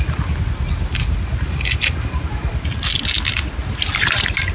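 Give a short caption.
Fresh curry leaves being stripped by hand from their stems.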